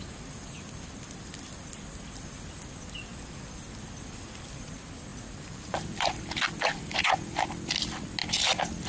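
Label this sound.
mortar and pestle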